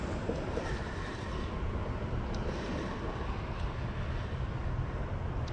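Steady low wind rumble on the microphone while a spinning reel is cranked to reel in a hooked fish.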